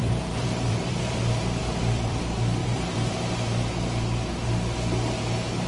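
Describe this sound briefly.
Steady low electric hum from a running appliance, with an even hiss behind it.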